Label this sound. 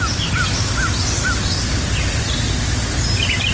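waterfall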